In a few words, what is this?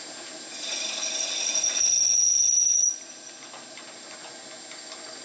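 lathe drilling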